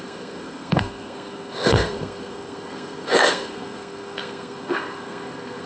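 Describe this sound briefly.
Rubber erasers flicked with a finger on a tiled surface.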